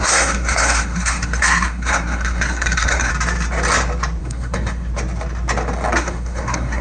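Small clicks, taps and rattles of hands handling the fish wire and parts at the end of a Solaris barrier tower's frame, with one sharper click about three-quarters of half a second in.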